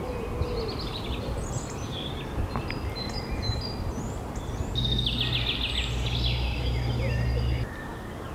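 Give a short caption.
Small songbirds calling in woodland: many short, high chirps and quick trills.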